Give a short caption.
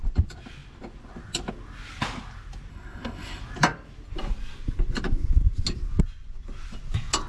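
Scattered metallic clinks and knocks of hand tools and parts being worked in a skid steer's engine bay, over a low rumble.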